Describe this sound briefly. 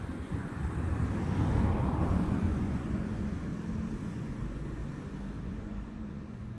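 A car passing on the street.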